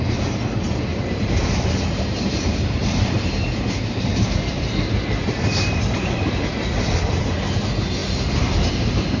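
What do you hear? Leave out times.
Double-stack intermodal well cars of a freight train rolling past close by: a loud, steady noise of steel wheels running on the rails.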